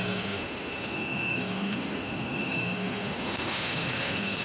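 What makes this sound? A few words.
insects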